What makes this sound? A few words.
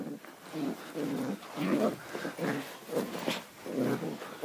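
dog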